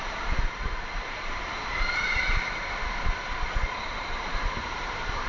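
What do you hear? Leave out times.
Rushing, splashing water and the echoing din of an indoor water park, with low rumbling on the microphone.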